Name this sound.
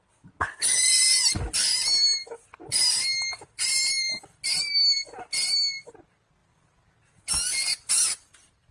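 rat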